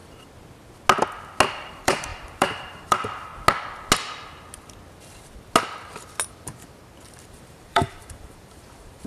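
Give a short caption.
Hatchet blade chopping into a wooden pole.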